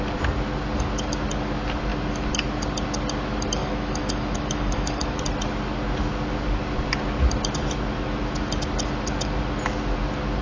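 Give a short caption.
Light clicks of a computer mouse and keyboard, coming in quick runs of three to five, over a low steady computer hum.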